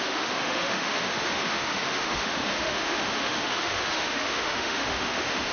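Fast river rapids rushing steadily, the water churning in white water over rocks.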